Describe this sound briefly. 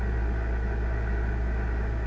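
Steady electrical hum with a hiss over it, from the ham radio station on the bench, unchanging throughout.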